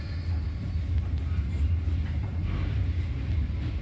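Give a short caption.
Passenger train running along the track: a steady low rumble, with a few sharp clicks here and there.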